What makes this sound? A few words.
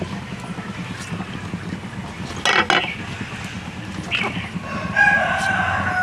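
knife chopping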